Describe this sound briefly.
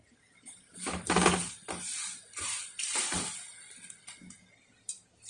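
Clinking and scraping of a metal pan and utensils, with rustling as dry vermicelli is added to water in the pan by the handful.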